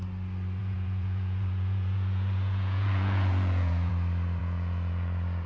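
Acura TSX with a Yonaka catback exhaust and PLM header driving past at steady speed: a steady low exhaust drone with tyre and wind noise that swells to its loudest as the car goes by, a little over halfway through. The sound drops off suddenly near the end.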